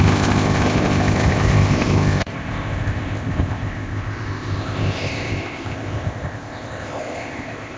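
Loud, dense vehicle rumble that cuts off abruptly about two and a half seconds in, followed by quieter steady roadside traffic noise with a faint falling whine of a passing vehicle near the middle.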